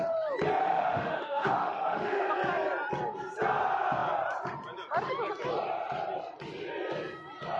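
Many voices shouting long, wavering cheers over the stamping of a marching infantry column's boots, about two steps a second.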